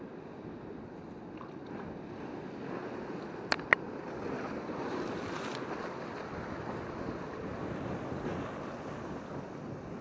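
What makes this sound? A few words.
surf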